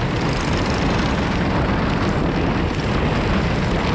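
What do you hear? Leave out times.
Racing go-kart's Predator 425 single-cylinder engine running at race speed, heard from an onboard camera.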